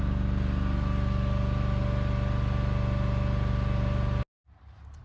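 A machine running steadily with an even, low-pitched hum that cuts off suddenly about four seconds in, leaving only faint room sound.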